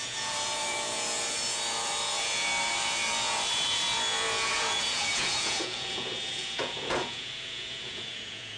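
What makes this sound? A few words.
table saw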